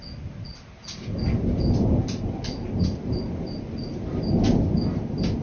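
Thunder rumbling, starting about a second in and swelling twice, over a cricket chirping steadily about two and a half times a second.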